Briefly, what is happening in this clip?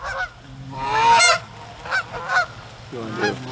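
Canada goose honks and clucks in quick, loud runs.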